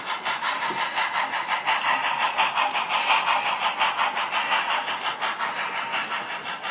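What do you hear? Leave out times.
Sound decoder in a Bachmann On30 4-6-0 model steam locomotive, playing Tsunami-style steam exhaust through a small hi-bass speaker: a rapid, steady run of chuffs.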